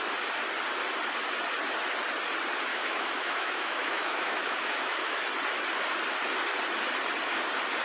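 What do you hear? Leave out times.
Storm rain falling steadily, an even rushing noise with no thunder.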